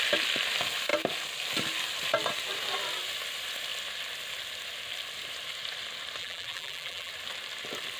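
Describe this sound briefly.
Fish pieces and lemongrass frying and sizzling in an aluminium pot while a metal spoon stirs them, scraping and clinking against the pot.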